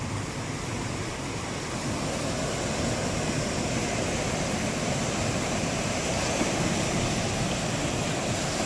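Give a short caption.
Sea surf breaking and washing up over sand and rocks, a steady wash of noise that swells a little as waves come in.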